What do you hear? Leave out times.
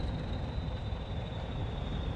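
Class 55 Deltic diesel locomotive under way, heard from the train: a heavy engine note from its two-stroke Napier Deltic engines mixed with wheel-and-rail noise and a steady high whine.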